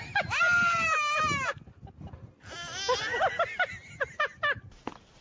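A young goat bleating in long quavering calls and a toddler shrieking back at it in turns, a run of short calls after a brief pause. About five seconds in this gives way to softer outdoor noise.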